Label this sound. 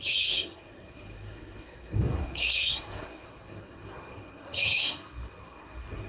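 budgerigar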